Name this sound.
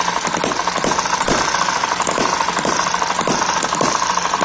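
model engine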